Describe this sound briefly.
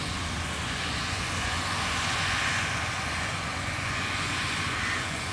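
New Holland 8070 combine harvester running steadily as it cuts wheat.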